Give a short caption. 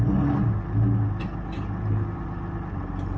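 Large forklift's engine running under load, rising in speed several times as it works the heavy tracked machine, with occasional brief knocks.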